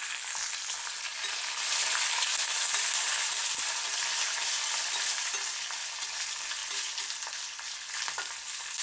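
Green and dried red chillies frying in hot oil with lentils and mustard seeds in a steel pan, sizzling steadily, while a steel spatula stirs them with light scrapes and clicks against the pan. This is the tempering (popu) being fried until the chillies are done.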